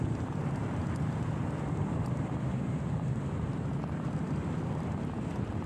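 Steady rushing noise of a moving bicycle ride: wind buffeting the microphone and tyres rolling over a concrete road.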